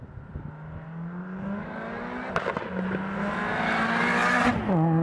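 Audi A3 quattro's tuned 1.8-litre 20-valve turbo four-cylinder, fitted with a big Garrett 3071 Gen 2 turbo, accelerating hard toward and past: the revs climb, drop at a quick upshift with a sharp crack about two and a half seconds in, climb again louder, then fall suddenly as the throttle is closed near the end.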